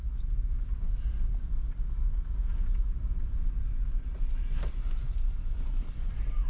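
Pickup truck driving, heard from inside the cab: a steady low engine and road rumble.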